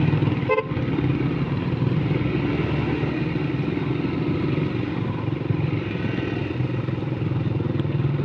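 Motorcycle engine running steadily while riding, heard close up from the moving bike, with other motorcycles riding along ahead.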